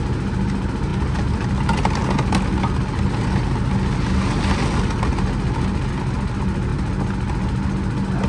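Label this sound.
wind and rain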